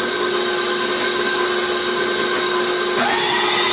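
Electric mixer running steadily with a motor hum and whine, mixing ground beef meatloaf mixture; it gets a little louder, with a change in tone, about three seconds in.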